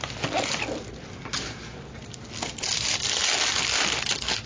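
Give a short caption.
Hands tearing open a sealed cardboard trading-card box, with crinkling wrapper and tearing cardboard in irregular bursts mixed with handling clicks.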